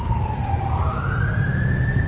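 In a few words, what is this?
siren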